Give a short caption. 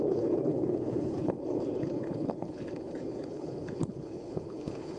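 Lava fountain at Etna's New Southeast Crater during a paroxysm.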